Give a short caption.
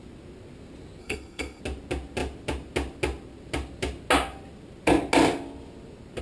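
Ball-peen hammer tapping a steel key into the keyway of a Tecumseh HSK70 engine's shaft.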